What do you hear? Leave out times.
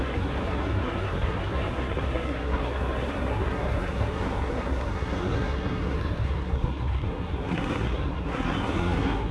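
Volvo BM farm tractor diesel engines running steadily.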